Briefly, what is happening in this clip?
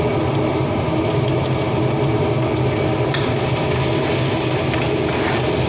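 Food frying in a pan on a gas stove while being stirred, with scattered taps and scrapes of the utensil against the pan over a steady sizzle.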